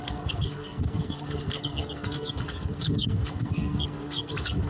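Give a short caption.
Newborn chicks pecking at crumbled feed on a paper-lined cage floor: a scattered patter of beak taps and rustling, with short high peeps here and there.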